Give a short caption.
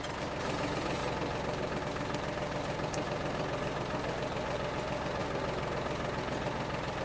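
David Brown tractor engine running steadily.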